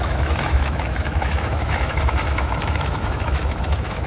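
Radio-controlled model diesel locomotive and its train of small skip wagons rolling slowly along garden-railway track, wheels clicking and clattering irregularly, over a low steady hum.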